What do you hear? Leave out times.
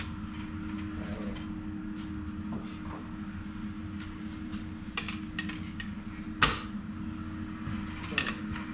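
Hand-tool work on a coil-over shock and its spring.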